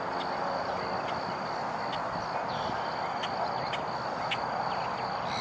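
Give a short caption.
Marsh ambience of a wading-bird flock foraging in shallow water.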